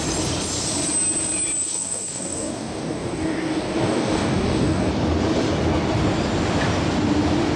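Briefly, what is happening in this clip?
Freight train of autorack cars rolling past at close range: a steady rumble of steel wheels on rail.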